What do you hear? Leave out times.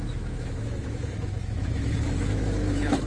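Off-road 4x4 jeep's engine running steadily.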